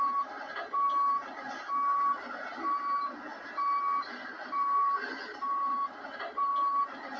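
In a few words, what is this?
backup alarm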